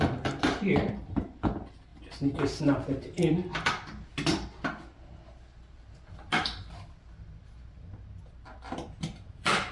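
Knocks and clicks of a pressure washer's plastic-and-metal handle frame being handled and fitted together, with a sharp knock near the end as the loudest sound. A voice speaks briefly in the first few seconds.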